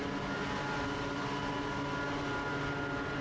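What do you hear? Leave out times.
Industrial air compressors running steadily in a compressor room: a loud, even machine drone with several steady tones over it.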